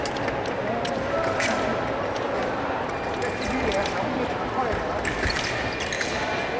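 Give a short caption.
Foil bout on a fencing piste: scattered sharp clicks and thumps of footwork and blade contact over a steady background of arena chatter.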